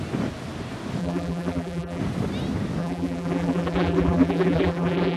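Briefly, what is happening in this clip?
Small waves breaking on a sandy shore, mixed with wind rumbling on the microphone.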